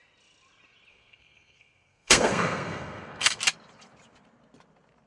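A single shotgun shot at a wild turkey, fired from inside a ground blind about two seconds in, its report ringing away for about a second. Two sharp clicks follow quickly.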